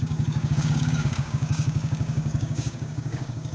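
An engine idling steadily with a fast, even pulse, a little louder about half a second in.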